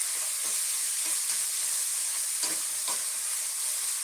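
Mixed seafood, tomato and carrots sautéing in oil in a pot: a steady sizzle, with a few scrapes and taps of a spatula stirring them.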